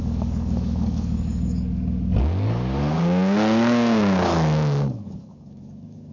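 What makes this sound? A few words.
car engine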